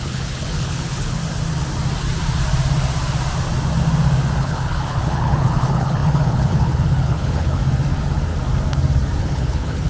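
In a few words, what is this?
road traffic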